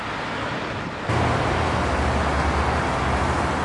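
Outdoor street ambience: a steady rumble and hiss of road traffic, which steps up suddenly louder about a second in.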